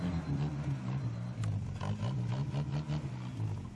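Modified Suzuki Jimny trial rig's engine revving up and down in repeated surges as it crawls over a steep dirt slope. A run of clicks and knocks comes about halfway through, and the engine note falls away near the end.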